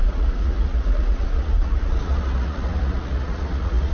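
Street traffic: a steady low rumble of motor vehicles.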